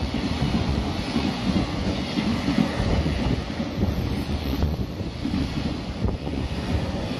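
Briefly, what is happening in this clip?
Container wagons of a freight train passing close at speed.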